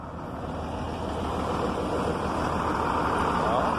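An engine running steadily, growing gradually louder.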